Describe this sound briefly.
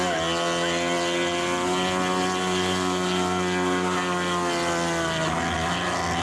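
Homemade jet-drive surfboard's two-stroke engines with expansion chambers running under load.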